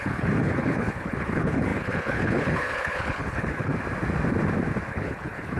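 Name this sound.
motorcycle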